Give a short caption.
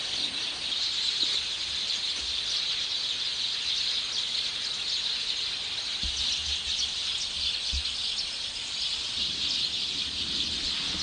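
Outdoor wildlife ambience.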